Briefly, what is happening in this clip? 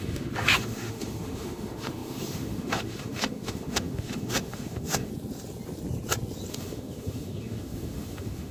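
Hands scraping and tearing through wet mud and grass: scattered short, sharp clicks and scrapes over a steady low rumble.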